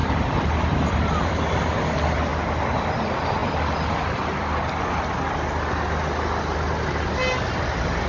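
Steady city street traffic: a continuous wash of passing cars, vans and buses over a low engine rumble.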